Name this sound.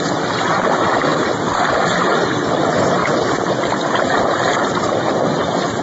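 kayak paddle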